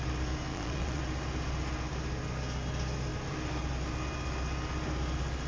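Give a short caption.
Ursus tractor's diesel engine running steadily under load while pulling a seedbed cultivator, heard from inside the cab.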